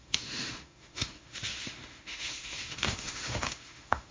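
Sheets of paper planner stickers rustling and crinkling as they are handled, in short bursts with a few sharp ticks in between.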